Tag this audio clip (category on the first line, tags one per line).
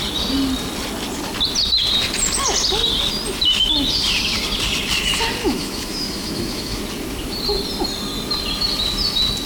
Soundscapes > Nature
artistic-intervention
nature
Dendrophone
field-recording
alice-holt-forest
natural-soundscape
weather-data
soundscape
sound-installation
data-to-sound